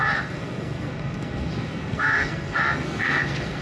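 A bird calling in short, repeated calls: one near the start, then four more about half a second apart in the second half, over a low steady background rumble.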